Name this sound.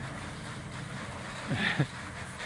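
garden hose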